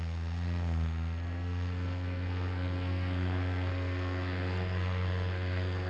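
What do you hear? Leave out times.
Paramotor engine idling.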